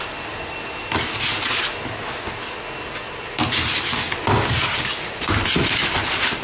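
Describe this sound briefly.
Packaging being handled: paper booklets and polystyrene foam inserts rubbed, scraped and shifted in irregular bursts of rustling.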